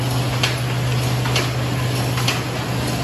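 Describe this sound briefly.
A330 paper bag making machine with its inline handle unit running at production speed.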